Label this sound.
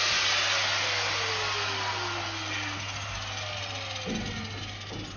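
angle grinder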